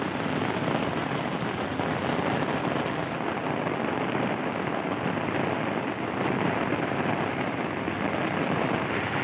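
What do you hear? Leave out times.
Heavy rain pouring onto a wet paved street, a steady dense hiss that shifts slightly in tone a few times.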